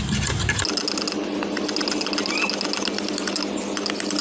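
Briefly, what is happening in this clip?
Sickle blade scraping and tapping against an upright bamboo tube in quick, light strokes.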